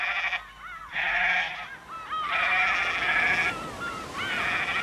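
A flock of sheep bleating, about four long bleats one after another, with short rising-and-falling calls in between.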